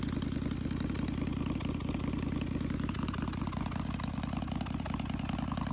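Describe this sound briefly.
Harley-Davidson Night Rod Special's liquid-cooled 1250 cc Revolution V-twin running through exhausts fitted with Daytona inner silencers and extra glass-wool packing: a steady idle.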